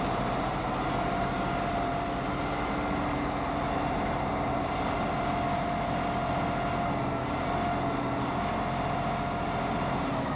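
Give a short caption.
John Deere 5045E utility tractor's 2.9-litre three-cylinder diesel engine running steadily as the tractor drives.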